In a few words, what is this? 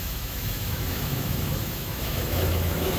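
MIG welder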